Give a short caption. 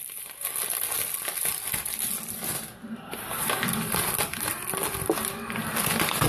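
Thin plastic bag crinkling as it is handled, in a run of small crackles.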